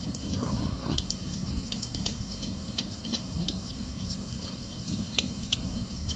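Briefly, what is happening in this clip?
Orange-and-white domestic cat chewing a freshly caught rodent.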